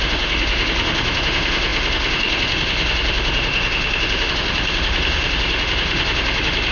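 Small fishing boat's engine running steadily under way, with a fast, even mechanical pulsing.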